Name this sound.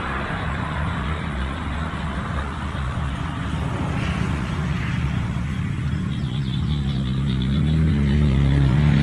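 vehicle engine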